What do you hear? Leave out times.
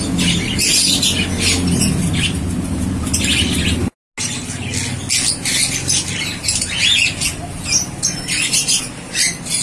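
Lovebirds chattering in a cage.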